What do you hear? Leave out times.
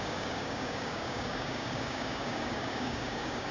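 Heavy rain pouring down steadily, a loud, even rushing hiss with no let-up.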